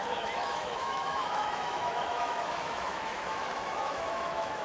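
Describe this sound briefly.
Crowd in a large hall cheering and shouting as a cage fight ends, several voices calling out over a steady crowd noise.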